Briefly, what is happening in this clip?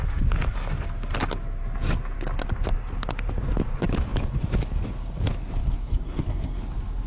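Irregular clicks, knocks and crunches of a body-worn action camera being handled while feet shift on gravel.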